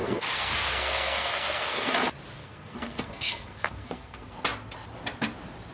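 Power-tool work: a loud steady whirring hiss for about two seconds, cut off sharply, then a quieter stretch of irregular knocks and clicks.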